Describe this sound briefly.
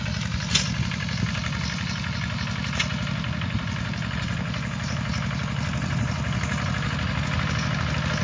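Kubota RT120 single-cylinder diesel engine on a two-wheel walking tractor running steadily under load as it ploughs a muddy rice field, with a few clanks from the cage wheels and implement.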